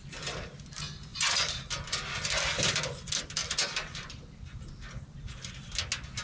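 Rustling and small clicks of a thin-wired string of LED Christmas lights being handled and wrapped around a tractor's steering wheel, busiest from about one to three and a half seconds in, over a steady low rumble.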